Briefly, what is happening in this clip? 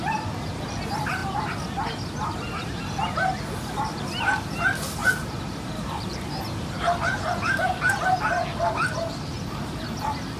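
Dogs yapping in several bouts of quick, high, short barks, over a steady low background noise.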